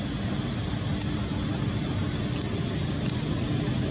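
Steady low rumbling outdoor background noise with a faint steady hum, crossed by three short high ticks, about a second in and twice near the end.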